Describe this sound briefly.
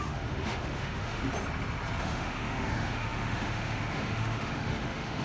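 Heritage passenger train's carriages rolling past on steel wheels.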